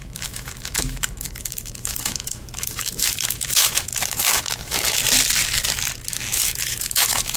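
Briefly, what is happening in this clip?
Foil trading-card packs crinkling and tearing as they are handled and ripped open, with irregular sharp crackles throughout.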